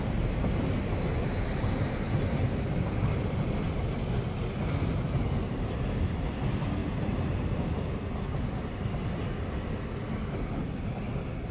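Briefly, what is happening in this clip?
Freight train, an EF210 electric locomotive hauling Koki container flatcars, running past on the line with a steady low rumble.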